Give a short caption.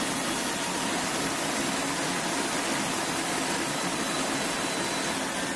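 Fighter jet engine running.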